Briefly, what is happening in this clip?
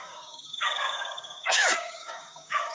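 Dogs barking over and over, many short barks, above a steady chirring of crickets.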